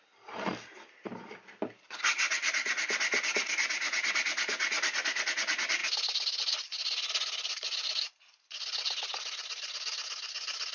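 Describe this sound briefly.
A chisel blade scraping and sandpaper rubbing old yellow paint off a wooden hatchet handle, in quick rasping strokes with a few short pauses.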